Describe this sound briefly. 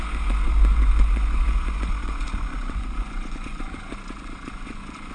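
Off-road motorcycle engines running along a rough dirt trail, the engine sound rising and falling with the throttle over heavy low wind rumble on the microphone.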